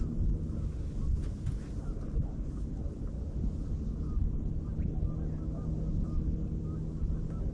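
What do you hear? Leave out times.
A fishing rod cast.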